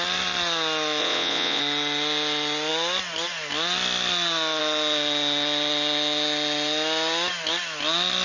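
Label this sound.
chainsaw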